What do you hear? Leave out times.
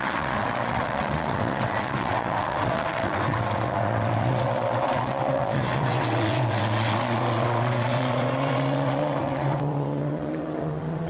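Rally car engines at full throttle, climbing in pitch again and again through quick gear changes.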